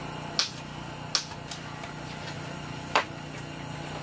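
Knife chopping baby dill pickles on a cutting board: four sharp taps of the blade, spaced irregularly, the last the loudest, over a steady low hum.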